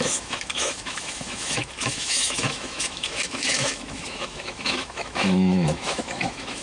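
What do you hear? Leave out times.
Eating sounds: biting and chewing a crispy chicken burger, with paper wrapping and a paper bag rustling in small crackles.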